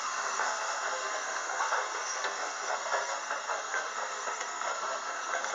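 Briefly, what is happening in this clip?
Komatsu PC200-6 crawler excavator on the move: its diesel engine runs steadily while the steel tracks squeal and clank.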